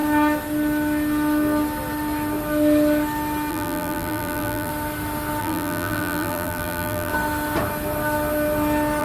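CNC wood sawing machine running, its narrow vertical blade cutting a curved furniture-leg profile out of a wooden board: a steady whine of several even pitches over a hiss, with a few brief clicks.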